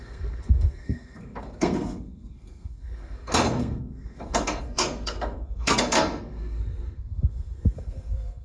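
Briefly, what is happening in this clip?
Irregular knocks, thumps and clatter from hands-on work on a wooden-framed rabbit cage sheathed in corrugated metal and wire mesh.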